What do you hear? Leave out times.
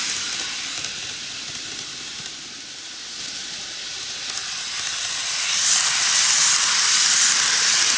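N gauge model trains running on curved track, giving a steady high-pitched hiss of wheels and motors on the rails.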